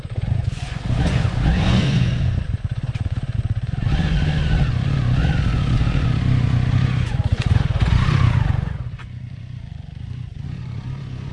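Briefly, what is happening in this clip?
Honda CRF300 Rally's single-cylinder engine revving up and down as the motorcycle is ridden slowly over a rough dirt trail, its revs rising and falling several times.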